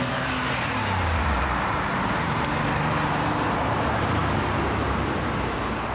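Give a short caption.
Steady road noise from highway traffic.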